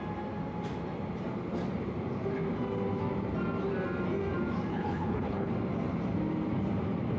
Cais da Ribeira, Porto, Portugal - Ribeira do Porto - Fado
Ribeira do Porto - Fado Mapa Sonoro do Rio Douro Douro River Sound Map
February 2014